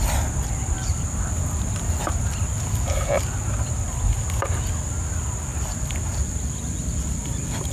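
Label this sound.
machete chopping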